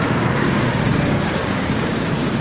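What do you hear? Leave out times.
Steady rushing and rumbling noise of a metro train running, heard from inside the carriage.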